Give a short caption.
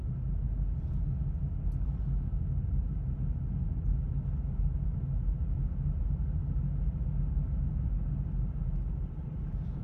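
Steady low rumble of a car driving, heard inside the cabin: engine and tyre noise with no sharp events.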